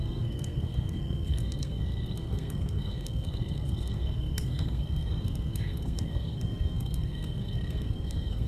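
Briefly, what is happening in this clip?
Campfire crackling with scattered sharp pops over a low rumble, under a steady, high, pulsing trill of crickets.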